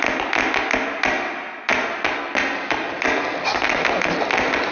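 A quick, irregular run of sharp taps and clicks, each dying away fast, coming closer together toward the end.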